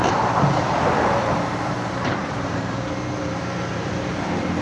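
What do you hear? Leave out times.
Caterpillar hydraulic excavator's diesel engine running steadily under hydraulic load as it digs and swings.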